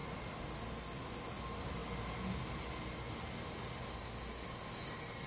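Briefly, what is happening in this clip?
Taiwan Railway EMU3000 electric multiple unit running into an underground station platform, its whine falling in pitch as it slows.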